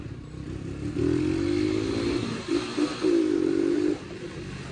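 A Yamaha YBR motorcycle's single-cylinder engine running under way. About a second in, the throttle opens and the engine revs up louder and rising for about three seconds, with a couple of short dips partway through, then drops back to a lower, quieter running note.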